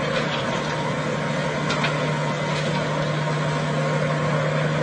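Steady engine hum holding one low tone, with a few faint ticks over it.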